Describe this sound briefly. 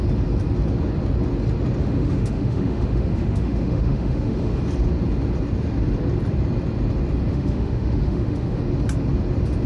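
Steady low rumble inside the cabin of an Airbus A321 airliner rolling and taxiing on the ground after landing, its jet engines at low thrust, with a faint steady high whine.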